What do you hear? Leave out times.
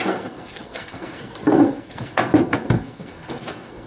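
Irregular knocks and bumps as goats jostle at a salt lick block against the wooden wall of their stall. A faint steady hiss of rain runs underneath.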